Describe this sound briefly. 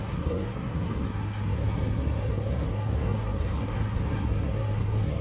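Heavy diesel engine of a large wheeled log loader running under load as its grapple lifts a whole truckload of logs.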